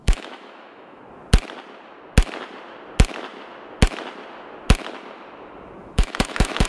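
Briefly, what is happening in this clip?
B&T GHM9 9mm semi-automatic pistol firing.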